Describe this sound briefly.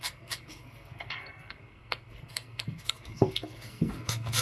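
Small knives scraping the skins off raw potatoes and carrots in a string of short rasping strokes.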